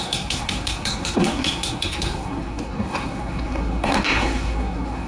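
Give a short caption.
Small clicks, knocks and rustles from baby macaques eating fruit and shifting about on plastic chairs.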